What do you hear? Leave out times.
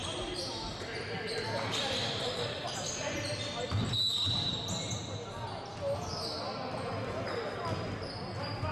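Indoor basketball game in a large, echoing gym: a basketball bouncing on the wooden court, with players and spectators calling out indistinctly.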